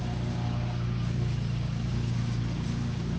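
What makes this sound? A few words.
engine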